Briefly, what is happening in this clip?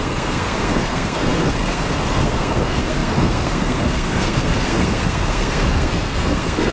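An off-road vehicle fording a fast, shallow river: loud rushing and splashing of water against its wheels and doors.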